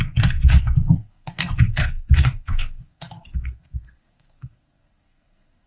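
Typing on a computer keyboard: a quick, uneven run of key clicks that stops about four seconds in.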